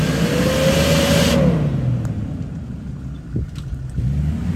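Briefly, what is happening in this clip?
Jeep Grand Cherokee's 4.0-litre straight-six revving hard in repeated bursts as it claws up a steep muddy bank. The engine pitch rises and falls several times with a whine riding over it, easing off briefly between pushes.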